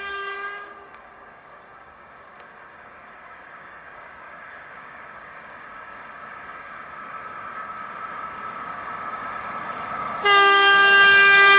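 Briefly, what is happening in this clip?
Electric passenger locomotive approaching and sounding its horn.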